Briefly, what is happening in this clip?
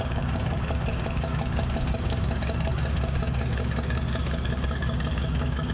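Classic pickup truck's engine running at low speed as the truck rolls slowly by, steady throughout.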